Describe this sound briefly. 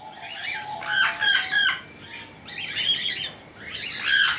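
A flock of caged budgerigars chattering, with many overlapping chirps and squawks that ebb and swell, and a lower warbling call underneath at times.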